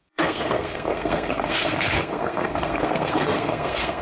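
Pot of okra soup bubbling at a simmer: a steady hiss with a crackling, popping texture that cuts in suddenly just after the start.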